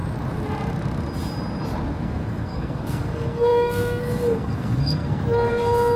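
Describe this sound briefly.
Vehicle horn sounding in steady blasts over the running engines of a queue of buses: a short blast.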